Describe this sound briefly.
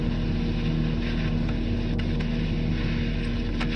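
Low, steady droning film score: sustained deep tones over a constant hum, with a few faint scrapes.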